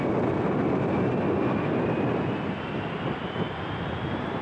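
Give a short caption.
Jet aircraft engines running loud.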